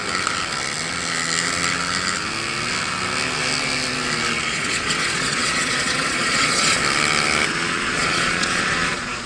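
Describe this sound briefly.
Sport quad ATV engines idling together at a race start.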